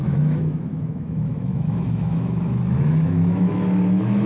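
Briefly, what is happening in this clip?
Monster truck's supercharged V8 engine revving hard, its pitch rising and falling again and again as the truck jumps and accelerates across the dirt.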